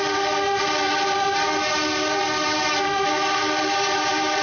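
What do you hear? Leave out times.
Diesel-electric locomotive air horn sounding a chord of several notes.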